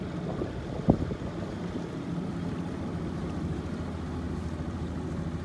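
Boat motor running steadily as the boat cruises, with wind buffeting the microphone and a single thump about a second in. The sound cuts off suddenly near the end.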